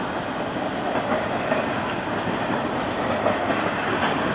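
Freight train cars rolling past: a steady noise of steel wheels on the rails, with occasional faint clicks.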